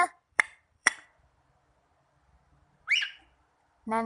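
Cockatiel giving a single short chirp that slides upward in pitch about three seconds in. Two brief sharp clicks come about a second in, and a person's sung note cuts off just at the start.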